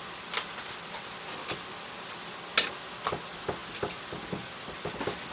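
Clicks and knocks from a metal roasting tin being handled as salmon fillets are laid into it: a few scattered clicks, then a sharper knock about two and a half seconds in and a quick run of lighter knocks.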